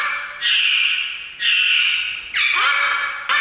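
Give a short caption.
Macaws squawking: a run of about six loud, harsh calls in quick succession, a short pause.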